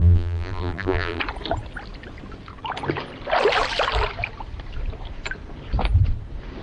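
Water splashing beside a kayak as a kingfish (king mackerel) is grabbed by hand and hauled out of the water, loudest about three to three and a half seconds in, with scattered small knocks and clicks.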